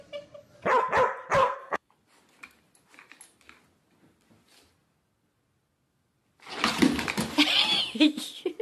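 Dogs barking in two loud bouts, one about half a second in and a longer one of about two seconds near the end.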